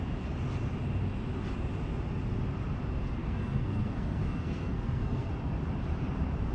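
Steady low outdoor rumble with a faint, thin high-pitched whine above it.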